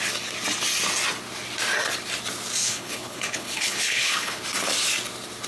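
Planner sticker sheets being handled and flipped one after another: a series of soft paper swishes and slides, with a sharp tap right at the start.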